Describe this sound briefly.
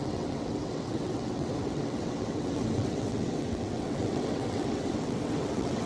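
Ocean surf washing and breaking, a steady rushing noise.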